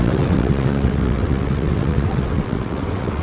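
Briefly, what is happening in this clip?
Fishing boat's engine running with a steady low drone as the boat sets out, under a continuous rush of water and wind on the microphone.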